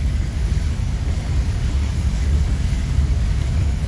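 Steady low rumble and wash of a car driving through shallow floodwater in heavy rain, heard from inside the cabin.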